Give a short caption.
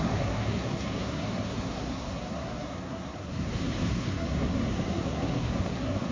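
Pacific surf breaking and washing up a sand beach in a steady rush, with wind rumbling on the microphone.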